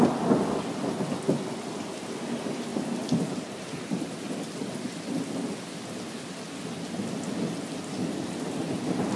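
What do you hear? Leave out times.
Thunder over steady rain.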